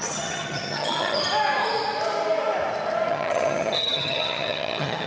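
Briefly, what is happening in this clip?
Basketball bouncing on a hardwood gym floor amid indistinct shouts and chatter from players and spectators, all echoing in a large gym hall.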